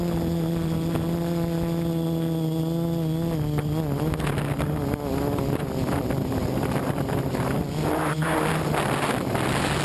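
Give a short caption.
Quadcopter's electric motors and propellers buzzing steadily, heard close up from a camera mounted on the craft, with wind rushing past.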